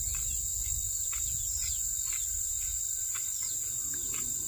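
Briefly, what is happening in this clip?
Insects shrilling in a steady, high continuous chorus, with many short quick chirps over it and a low rumble underneath.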